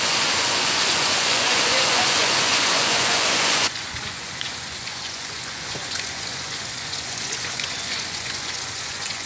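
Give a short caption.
Heavy monsoon rain pouring down on a road, a steady loud hiss.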